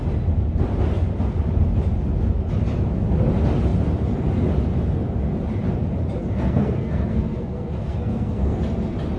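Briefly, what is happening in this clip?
1972 Mk 2 tube stock train pulling away, heard from inside the carriage. A door warning tone ends just as it starts, and a few knocks follow as the doors close.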